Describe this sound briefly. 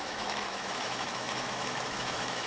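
Small two-stroke Bambino go-kart engine running hard onboard. Its pitch climbs under acceleration several times and falls back between climbs, over constant road and wind noise.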